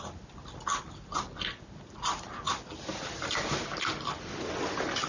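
A person chewing a crunchy snack with the mouth close to the microphone: a run of short, irregular crunches, about seven in all.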